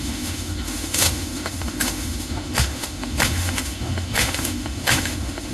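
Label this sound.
chopping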